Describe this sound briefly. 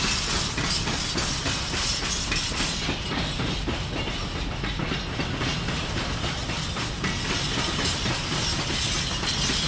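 Freight train of covered hopper wagons rolling steadily past, the wheels clattering over the rail joints in a continuous heavy rumble.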